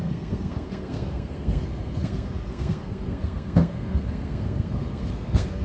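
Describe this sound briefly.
Indian Railways passenger train running at speed, heard from the coach doorway. The wheels click sharply over rail joints above a low rumble.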